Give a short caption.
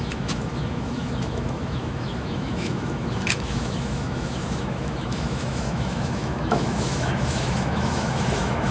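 Metal tongs rubbing an oiled paper towel over hot gas-grill grates, with a few light clicks and scrapes.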